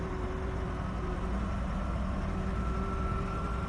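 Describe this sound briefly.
Caterpillar 950F wheel loader's diesel engine running steadily at low revs as the loader creeps down a truck's loading ramps.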